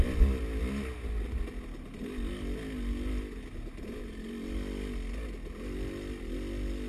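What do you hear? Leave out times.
Dirt bike engine revving up and down as the bike is ridden along a rough woods trail, the pitch rising and falling with the throttle. A low rumble runs underneath, and a few sharp thumps cut in.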